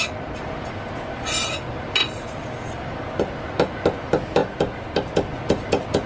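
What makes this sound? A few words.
cleaver chopping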